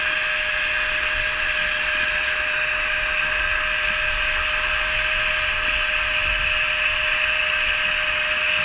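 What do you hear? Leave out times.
Flextail Max Pump2 Pro rechargeable electric air pump running steadily, its small motor giving a continuous whirring tone as it inflates a swim ring.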